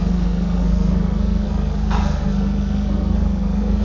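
Car engine idling steadily with an even low hum, with a brief rush of noise about two seconds in.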